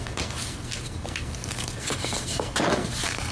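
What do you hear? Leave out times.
Blocks of gym chalk crunching and crumbling between the fingers, with loose chalk pieces crackling and clicking as they are gripped and rubbed.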